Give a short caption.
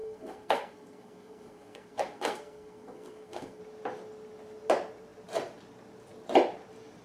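Two-handled fleshing knife scraping fat and flesh off a beaver pelt stretched over a fleshing board: irregular short scrapes and knocks.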